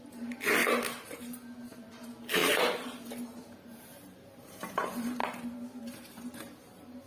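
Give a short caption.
A kitchen knife chopping through taro stalks and knocking on a wooden cutting board that rests on a steel bowl.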